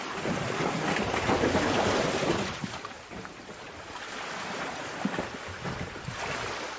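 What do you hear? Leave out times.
Sea waves crashing against rocks in a cave.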